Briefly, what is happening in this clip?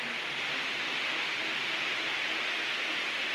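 Waterfall rushing steadily, an even hiss of falling water.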